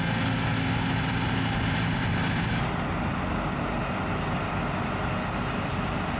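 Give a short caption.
Heavy diesel engines of mobile cranes running steadily under load.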